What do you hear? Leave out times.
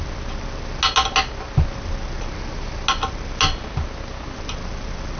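Scattered sharp metal clicks and clinks, some in quick groups of two or three, from hand tools and air-hose fittings being handled on a small air compressor tank.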